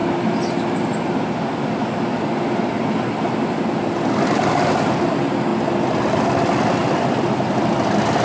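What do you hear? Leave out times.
Class 37 diesel locomotive's English Electric V12 engine running under power.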